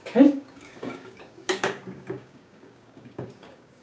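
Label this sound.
faucet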